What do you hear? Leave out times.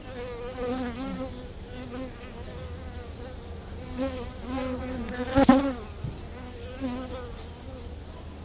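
Honeybees buzzing on the comb inside their hive: a wavering hum of wingbeats that swells and fades as bees move about.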